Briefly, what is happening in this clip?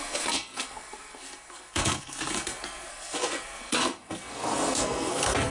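Kitchen handling noises as a plastic mixing bowl is fetched from a cupboard and set down on the counter: four sharp knocks spread over the stretch.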